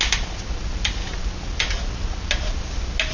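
Side cutters snipping around the tin lid of an old metal fuel can. A quick run of sharp clicks comes at first, then single snips every second or less. The going is a little tough.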